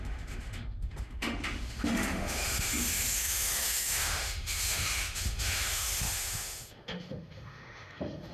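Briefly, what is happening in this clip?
Clicks and knocks from work on a metal-sheet pavilion roof.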